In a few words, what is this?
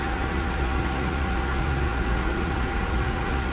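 blower fan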